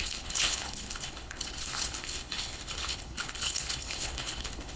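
Foil trading-card pack crinkling and tearing as it is opened by hand: a run of faint, irregular crackles.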